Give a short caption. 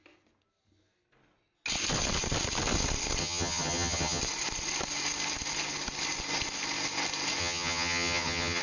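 Electric mixer-grinder with a steel jar running at full speed, grinding roasted dry fruits into powder.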